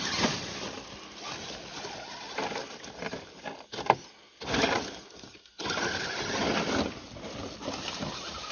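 Dry leaf litter crunching and rustling under the tyres of an RGT Rock Hammer 18000 electric RC rock crawler as it crawls through the leaves, the noise dropping away twice briefly around the middle.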